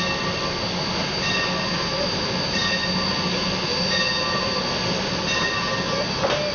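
Steam locomotive running slowly on the track, a steady wash of steam and running noise. A short ringing note repeats about every second and a half.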